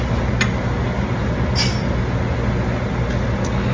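Steady low hum of background noise in a small room, with a few short, light clicks.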